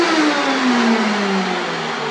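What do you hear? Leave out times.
Vacuum cleaner motor running at full speed with a steady whine.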